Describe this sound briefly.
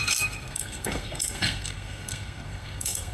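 Metal spoon clinking against a small stainless steel bowl.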